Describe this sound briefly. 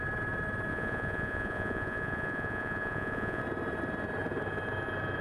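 Helicopter heard from inside the cabin in flight, running steadily: a low rotor drone under a constant high whine, with no change in pitch or level.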